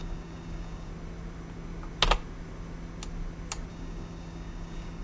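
Three isolated sharp clicks of computer keyboard and mouse use, the loudest about two seconds in, over a steady low electrical hum.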